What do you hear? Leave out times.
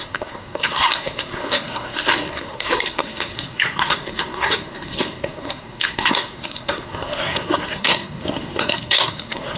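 A person chewing and biting a spicy Thai seafood papaya salad (tam thad thale) of squid, cockles, shrimp and rice noodles, close to the microphone: wet chewing with irregular crunches and sharp clicks.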